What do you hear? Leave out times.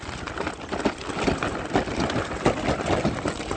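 E-bike being ridden: a continuous mechanical whir with irregular rattling and crackling that swells and fades.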